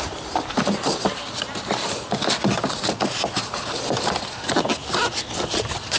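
A run of irregular clicks and taps as the rubber seal and plastic cowl trim over the engine bay are pressed back into place by gloved hands, starting about half a second in.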